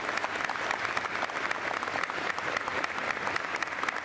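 Audience applauding: many hands clapping at once in a steady, dense stream of claps.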